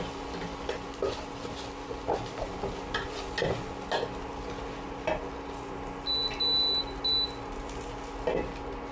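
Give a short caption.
Corned beef sizzling as it fries in a stainless steel pot, while a spatula stirs it, scraping and knocking against the pot.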